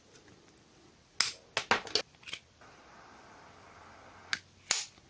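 Several sharp clicks and knocks of hand tools and cable being handled on a wooden tabletop, bunched about one and a half seconds in and again near the end.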